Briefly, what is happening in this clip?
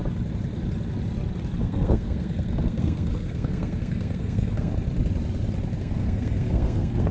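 A motorcycle engine idling with a steady low rumble.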